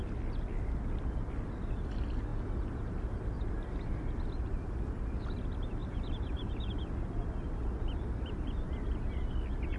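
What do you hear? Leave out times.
Steady low outdoor background rumble, with small birds chirping briefly now and then.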